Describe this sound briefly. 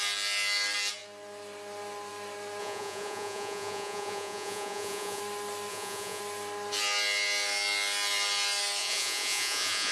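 Jointer switched on, spinning up and running with a steady hum.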